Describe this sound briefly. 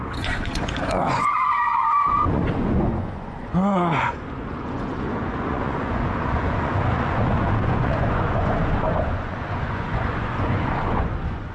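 Fishing reel's drag screaming in long bursts as a big fish runs off line on light tackle, over a steady rumbling background.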